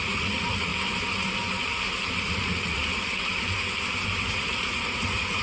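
Steady low hiss and hum of room tone, with no distinct sound event.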